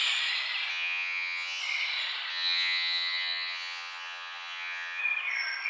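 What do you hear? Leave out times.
Many birds chirping and singing at once over a steady background hiss.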